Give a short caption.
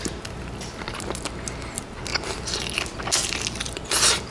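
Fried chicken being bitten and chewed close to the microphone: irregular crisp crunches and mouth clicks, a few of them louder, as meat is gnawed off the bone.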